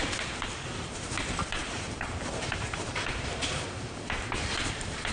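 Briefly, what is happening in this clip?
Writing on a lecture-hall board.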